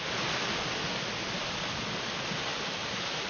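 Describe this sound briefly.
Small mountain waterfalls and cascades rushing steadily over rock, a dense even roar of falling water.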